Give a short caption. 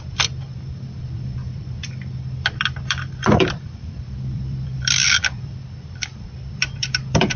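Ratchet wrench snugging the 10 mm bolts of a Nissan 2.5 L balancer chain tensioner: irregular short runs of ratchet clicks and metal clinks, with two brief rustling scrapes of the hand and tool. The bolts are only lightly tightened, to a low inch-pound torque.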